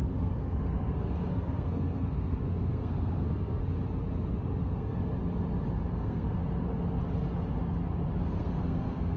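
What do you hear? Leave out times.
Steady running rumble inside a moving vehicle at speed.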